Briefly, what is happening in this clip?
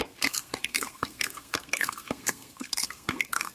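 Close-miked ASMR mouth sounds: a dense run of lip smacks, mouth clicks and chewing noises from a man chewing with an empty mouth, miming eating air.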